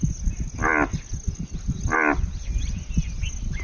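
Indian bullfrog (Rana tigrina) calling: two short, low, lowing croaks about a second apart, the first about a second in and the second a little past two seconds. It is a rival call, used to drive another frog away.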